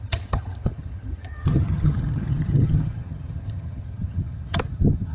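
An arrow shot from a self-made bow: a sharp snap of the string's release about half a second in, followed by a couple of quick clicks. From about one and a half seconds in, loud low rumbling noise takes over, and another sharp click comes near the end.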